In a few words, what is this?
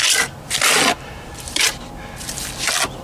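trowel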